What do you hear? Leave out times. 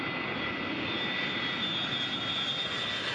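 Boeing E-3A AWACS's four TF33 turbofan engines on low approach, their noise growing steadily louder with a high whine.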